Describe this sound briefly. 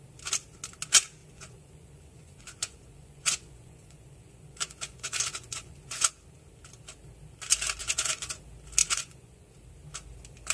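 A relubed Weilong WRM 2019 3x3 speedcube being turned fast by hand during a timed solve: rapid clicking of the layers in quick runs, with short pauses between them.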